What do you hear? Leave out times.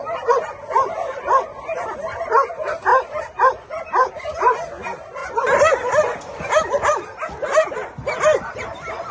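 Several dogs barking and yapping in a continuous stream of short, overlapping calls.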